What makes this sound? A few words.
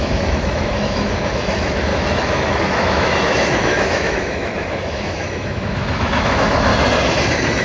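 freight train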